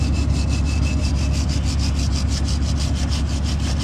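Wire brush scrubbed by hand against the metal around the water-pump mounting on a DD15 diesel engine, in rapid even strokes of about eight a second, cleaning the surface. A steady low hum lies underneath.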